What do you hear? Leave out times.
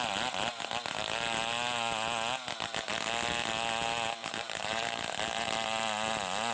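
Stihl 070 two-stroke chainsaw running at high revs while ripping lengthwise through a log, its pitch wavering as the chain bites.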